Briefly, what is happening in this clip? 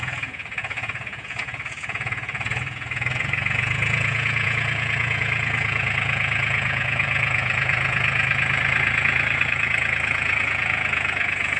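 Powertrac Euro 47 tractor's diesel engine working under load while towing a thresher.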